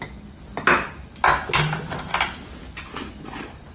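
A ring of metal measuring spoons jangling and clinking as it is handled, in a few short bunches of clinks.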